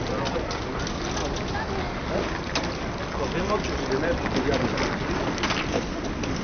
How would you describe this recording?
Mons is a no-station. It's an horrible place, where construction works are engaged since years and years. Nothing is moving all around, like this would be a too complicate building. In this no man's land, some commuters take the train on the Christmas day. It's very quiet, as few people use a so maladjusted place.